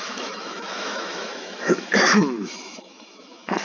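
A man coughs briefly about two seconds in, over a steady hiss.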